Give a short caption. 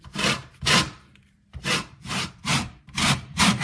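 Lemon rubbed against the teeth of a metal box grater to take off its zest.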